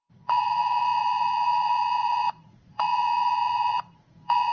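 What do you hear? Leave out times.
Smartphone Wireless Emergency Alert tone, a harsh two-tone note near 1 kHz, sounding an earthquake alert.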